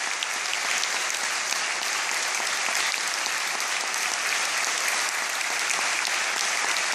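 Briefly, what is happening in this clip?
Large audience applauding steadily and at length, without a break.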